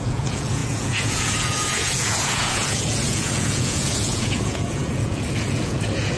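Water spraying from a garden hose's shower nozzle onto grass: a steady hiss, louder for a couple of seconds near the start as the spray sweeps closer.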